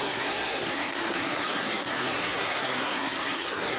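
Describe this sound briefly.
Several Stadium Super Trucks' V8 race engines running hard as they race over the dirt jumps, their pitch rising and falling as the drivers rev and lift, over a steady wash of noise.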